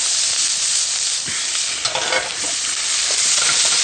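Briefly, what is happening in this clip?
Ground beef frying in hot oil in a skillet: a steady sizzle, with the clicks and scrapes of a spoon stirring in the pan.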